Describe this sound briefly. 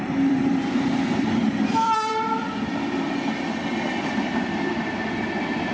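A train's locomotive air horn blowing a chord of several tones.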